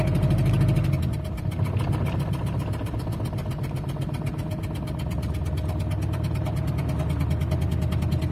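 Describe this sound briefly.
Mazda WL-T 2.5-litre turbodiesel four-cylinder idling roughly on three cylinders.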